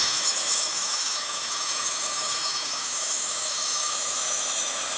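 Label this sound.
mitre saw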